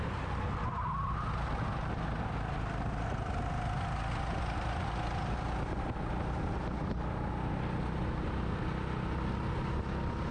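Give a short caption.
Rental go-kart running at racing speed, heard onboard: a steady low rumble with a motor whine that slowly rises and falls in pitch.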